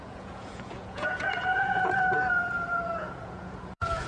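A farm animal's single drawn-out call of about two seconds, starting with a few short onsets and then holding one note that sags slightly in pitch toward the end.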